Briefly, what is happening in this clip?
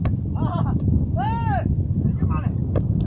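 Wind rumbling steadily on the microphone, with men calling out across an open football game.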